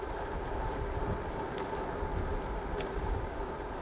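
Steady wind rumble on the microphone with road noise while riding a bicycle.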